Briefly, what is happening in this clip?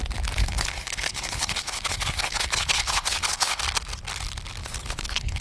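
Dense crackling and sizzling from a shallow pan of ramen broth heating on a portable gas stove, mixed with the crinkle of a seasoning packet being emptied.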